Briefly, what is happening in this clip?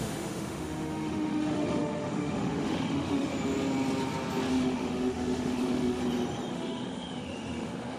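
A passenger train rolling past close by along a station platform, its wheels and coaches making a steady rolling rumble.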